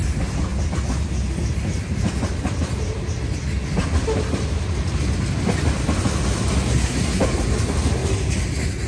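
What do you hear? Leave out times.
Norfolk Southern freight train rolling past: steel wheels clicking steadily over the rail joints under a continuous low rumble, with a few short wheel squeals.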